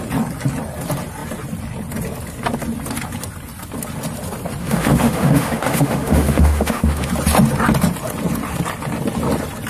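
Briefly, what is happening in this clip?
Mud crabs' legs and claws scrabbling over the wet floor and walls of a plastic tub: a steady patter of light clicks and taps.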